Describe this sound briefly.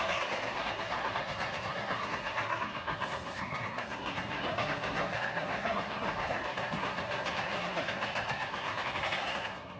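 Steam locomotive of a 15-inch-gauge park railway.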